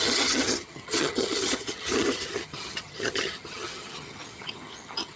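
Someone slurping instant noodles off chopsticks: a run of short noisy slurps, the longest in the first two seconds, then shorter ones and another near the end.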